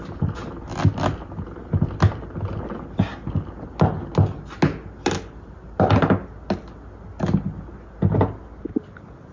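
Large kitchen knife chopping into a whole pumpkin, the blade crunching through the hard rind and knocking against a wooden cutting board in a run of irregular sharp thunks. The chopping stops about eight and a half seconds in.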